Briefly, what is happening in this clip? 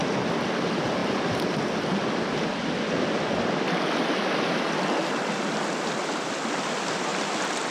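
Fast-flowing mountain river rushing over rocks.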